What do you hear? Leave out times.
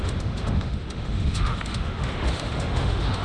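Enduro motorcycle being ridden, its engine under heavy wind buffeting on the POV camera's microphone, with frequent short clicks and knocks from the bike over rough ground.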